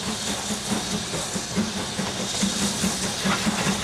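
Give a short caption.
BR Standard 'Britannia' class steam locomotive hauling a passenger train at close range: a pulsing exhaust beat.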